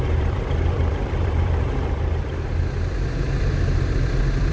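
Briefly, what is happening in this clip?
A Valmet forwarder's diesel engine starting in the cold.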